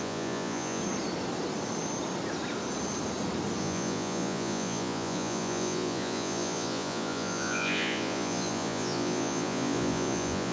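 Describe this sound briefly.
Early-evening forest-pond ambience.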